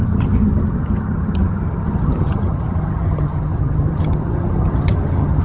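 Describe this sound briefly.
A boat engine running nearby over a steady low rumble.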